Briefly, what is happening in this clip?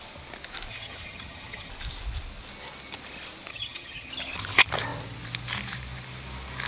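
Hands pulling apart grilled, chili-sauced quail: scattered small crackling and tearing sounds.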